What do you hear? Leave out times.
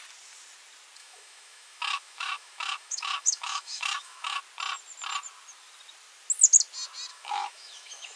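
Small birds chirping and calling: scattered short chirps and whistled notes.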